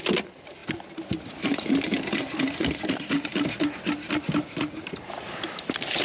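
Handling whitebait at a boat's live well: a few sharp knocks and clicks as a dip net goes into the well, then a quick, even run of soft pulses of about three a second. Near the end comes a loud splash as the bait is thrown over the side.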